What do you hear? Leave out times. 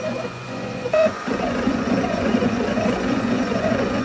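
Stepper motors of a home-built Mendel RepRap 3D printer whining and buzzing as the extruder head moves about printing a plastic part. The tones keep changing pitch and stopping and starting with each move.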